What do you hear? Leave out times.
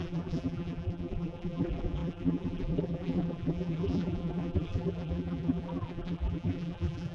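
Wind buffeting the microphone in steady gusts, over water lapping and splashing around a small boat under way.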